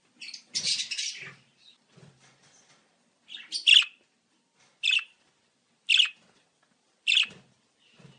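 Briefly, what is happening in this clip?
Budgerigar calling: a short burst of chatter.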